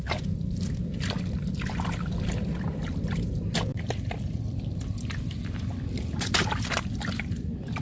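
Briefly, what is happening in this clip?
Wet mud and muddy water squelching and sloshing as a hole is dug out by hand, with many irregular sharp wet clicks and slaps.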